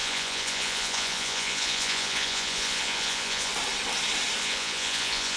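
Lamb chops and a buttered flatbread frying in hot pans: a steady sizzling hiss with fine crackles.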